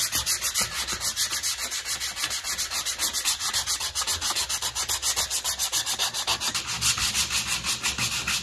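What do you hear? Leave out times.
Sandpaper rubbing a thin brass strip in rapid, even back-and-forth strokes.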